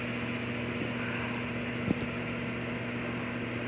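A steady low electrical hum, with one faint tap about two seconds in.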